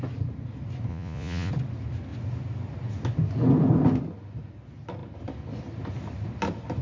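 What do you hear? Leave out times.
Plastic casing of a washing machine being pushed and pressed by hand until a part snaps into place: irregular knocks, clicks and scraping of plastic.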